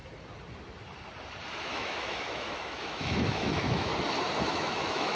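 Sea surf breaking and washing up a pebble beach, with wind rumbling on the microphone. It grows louder and more gusty about three seconds in as a wave breaks close by.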